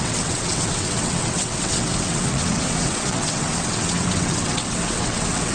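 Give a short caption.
Heavy rain falling steadily on wet pavement: a constant hiss dense with fine drop ticks, with a low rumble underneath.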